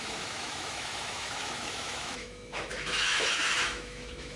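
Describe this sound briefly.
Steady rush of water spilling from a wall cascade into a swimming pool.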